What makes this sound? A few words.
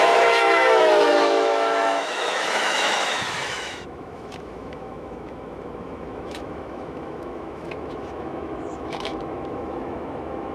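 train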